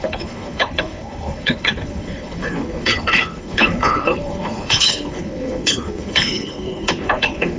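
Metal hammer blades of a sand grinding hammer mill clinking and knocking against the rotor's shafts and discs as they are handled and fitted by hand. The clinks are sharp, irregular and ring briefly.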